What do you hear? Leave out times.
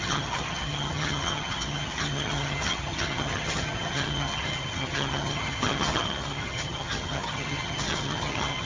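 Mobile wine bottling line running: a steady machine hum with a constant high whine, and glass bottles clinking and knocking irregularly as they move through the sparger and the rotary filler.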